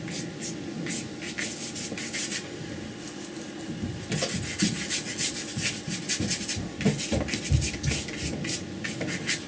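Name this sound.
paintbrush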